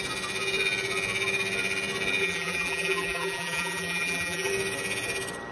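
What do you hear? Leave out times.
Vertical milling machine's end mill side-cutting a wooden block.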